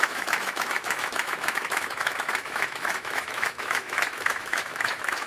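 Audience applauding, many hands clapping densely and evenly; it stops abruptly near the end.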